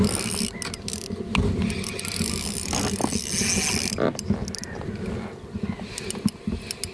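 Spinning reel being cranked, its gears whirring steadily for the first few seconds, then a quick run of sharp clicks near the end.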